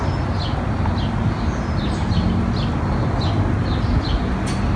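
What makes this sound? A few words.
jet airliner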